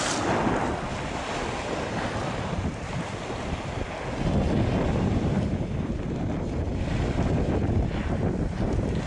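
Choppy waves splashing against a stone pier wall, with strong wind buffeting the microphone. A louder splashing rush comes right at the start, and the wind's low rumble grows heavier about halfway through.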